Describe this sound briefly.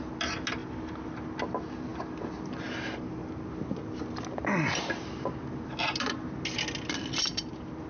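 Pliers and steel parts clicking and clinking as a motorcycle's throttle cable bracket and carburetor linkage are bent and adjusted by hand.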